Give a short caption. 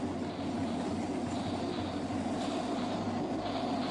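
Battery-powered toy express train running on plastic track.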